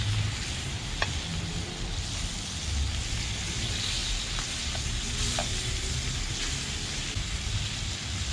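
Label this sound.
frying meat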